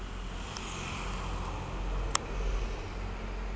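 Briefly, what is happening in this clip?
Road traffic.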